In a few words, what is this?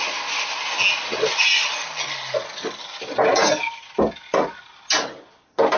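angle grinder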